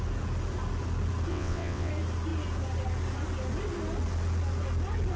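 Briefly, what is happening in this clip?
Tour boat's engine running steadily with a deep, even drone, under wind noise on the microphone from the moving boat, with faint voices of passengers in the background.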